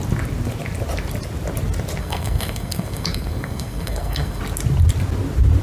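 Two cats chewing dry kibble: faint, irregular crunches and clicks.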